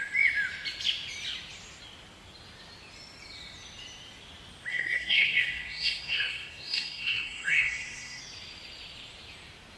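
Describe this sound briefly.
Songbirds singing.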